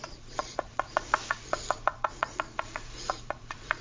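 Mouth clicks and tongue pops made into a corrugated plastic pop tube, in a quick, uneven run of about six or seven a second. A couple of soft breathy hisses come between them.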